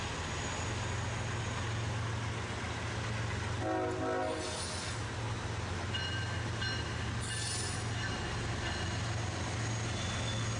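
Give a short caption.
BNSF diesel locomotive approaching slowly with its engines running in a steady low rumble.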